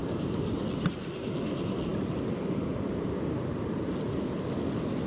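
Fly reel drag clicking rapidly for about two seconds as a hooked rainbow trout pulls line off, over the steady rush of river water.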